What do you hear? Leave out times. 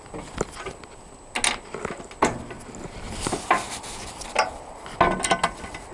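Irregular knocks and clanks on the steel hull of a Saladin armoured car, about eight in all, as someone moves about and handles things on top of it. A few of the later knocks ring briefly like struck metal.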